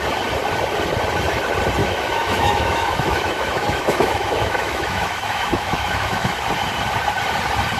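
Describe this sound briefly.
Passenger train running at speed, heard from inside the coach: a steady rumble and hum, with the clickety-clack of the wheels over rail joints.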